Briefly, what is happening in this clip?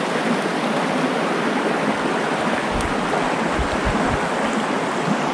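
Shallow rocky creek running over stones: a steady, even wash of flowing water.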